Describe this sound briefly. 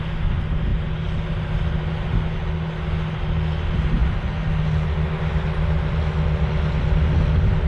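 John Deere 8530 tractor's six-cylinder diesel engine running steadily under the heavy pull of a seven-furrow plough working through the soil.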